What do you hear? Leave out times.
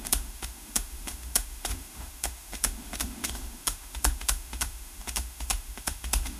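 Stylus tapping and scratching on a tablet during handwriting: a fast, irregular run of light clicks with low thuds underneath.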